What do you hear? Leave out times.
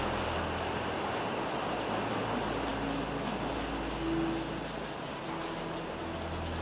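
Heavy rain falling steadily on rooftops and pavement, with a low hum that comes and goes underneath.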